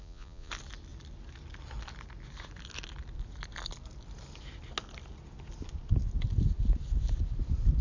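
Close-up handling of fishing tackle: small clicks and rattles of a crankbait and a clear plastic lure box. From about five and a half seconds in come louder, irregular low rubbing and rumbling as a neoprene reel cover is handled over a baitcasting reel right by the microphone.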